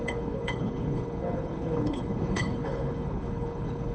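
Metal fork and knife clinking against a ceramic plate and bowl while eating, a few separate clinks with the loudest about two and a half seconds in.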